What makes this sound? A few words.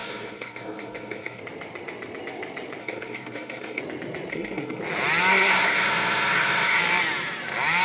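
chainsaw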